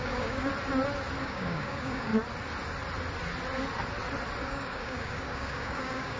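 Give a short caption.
A large mass of honey bees buzzing steadily as the rescued colony crowds over the top of a hive box and works its way inside.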